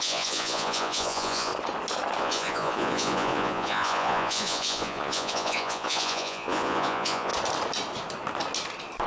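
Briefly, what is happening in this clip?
Recording of firecrackers and fireworks played through a small portable speaker as noise-desensitisation training for a dog.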